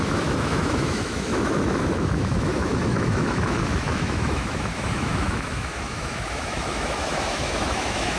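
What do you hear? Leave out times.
Small ocean waves breaking and washing up a sandy beach, a steady rush of surf that swells and eases, with wind rumbling on the microphone.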